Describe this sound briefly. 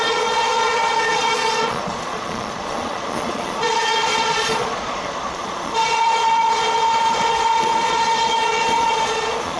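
WAP-7 electric locomotive's horn sounding in six blasts of varying length.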